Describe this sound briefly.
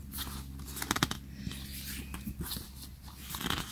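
Glossy pages of a photo book turned and handled by hand: soft paper rustles and brushes.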